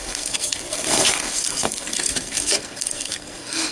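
Handling noise from a loose automotive wiring harness: irregular clicks and rustles of plastic connectors and corrugated loom, with a louder rustle about half a second in.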